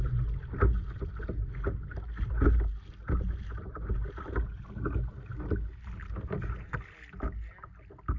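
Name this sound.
kayak hull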